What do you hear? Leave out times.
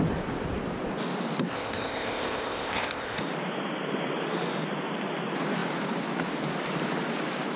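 Whitewater rapids rushing: a loud, steady wash of river water that shifts abruptly a few times.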